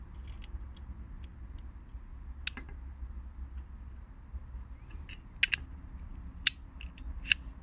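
Small metal clicks from a vintage Soviet pocket lighter as its lid and mechanism are worked by hand: one sharp click about two and a half seconds in and three more in the second half, with faint ticking between, over a low steady rumble.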